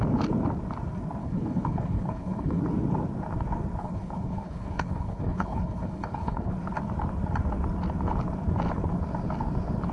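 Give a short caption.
Steady rumble of wind and rolling noise from a bicycle on the move, picked up by a camera riding along, with light scattered clicks and rattles from the bike.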